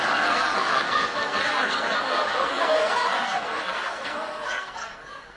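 Canned group laughter, a dense laugh track that slowly fades, then cuts off abruptly near the end.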